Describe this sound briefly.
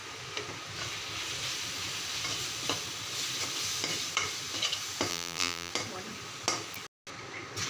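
Onions with red chilli and turmeric powder frying in oil in a metal karahi, sizzling as a slotted metal spatula stirs and scrapes them, with small clicks of the spatula against the pan.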